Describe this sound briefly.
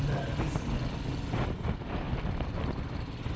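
Motorcycle engine running steadily while riding along a road, with wind and road noise over it.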